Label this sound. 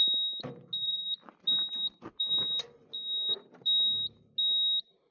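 woodchipper engine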